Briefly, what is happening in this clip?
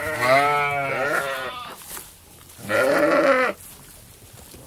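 Sheep in a flock bleating.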